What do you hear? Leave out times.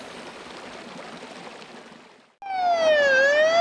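A fading hiss.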